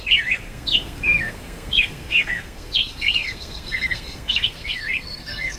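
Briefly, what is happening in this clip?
Songbirds singing steadily: quick high chirps and sweeps.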